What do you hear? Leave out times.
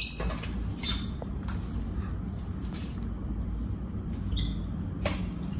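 Young lovebird chicks giving a few short, high cheeps.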